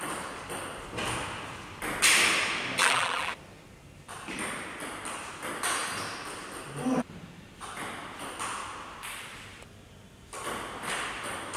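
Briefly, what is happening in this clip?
Table tennis rally.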